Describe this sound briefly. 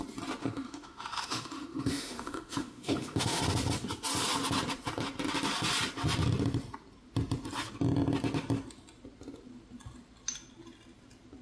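Pry tool working around the edge of an iPhone 16 Plus back glass, scraping and cutting through the heat-softened adhesive in short, uneven scratchy strokes.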